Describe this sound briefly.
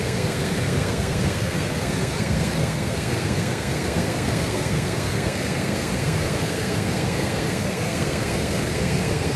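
Mountain stream rushing steadily over rock slabs and down a small cascade, a continuous even rush of water.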